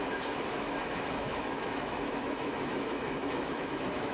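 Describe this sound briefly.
Tobu 5700 series electric train running steadily along the track, heard from the cab: an even rumble of wheels on rail with a constant hum underneath.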